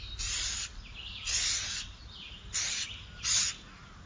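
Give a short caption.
Aerosol spray-paint can hissing in a series of short bursts, about fifteen of them.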